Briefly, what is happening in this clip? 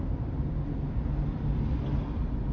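A car driving slowly, with a steady low rumble of engine and road noise.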